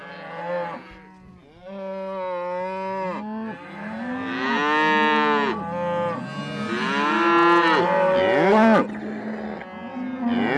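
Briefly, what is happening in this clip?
A calf mooing in a series of long calls that rise and fall in pitch.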